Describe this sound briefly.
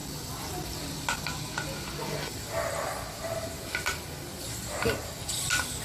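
Hot cooking oil in a metal pot sizzling as ingredients are added.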